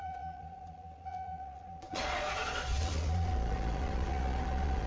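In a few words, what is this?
van engine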